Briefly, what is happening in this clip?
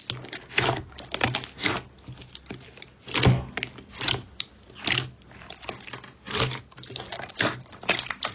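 Hands squeezing and pressing slime in a glass bowl.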